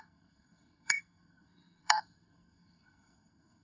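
Metronome ticking in triple time at about one tick a second. The accented first beat, about a second in, sounds brighter than the weak beats on either side of it. The ticks stop after the third one.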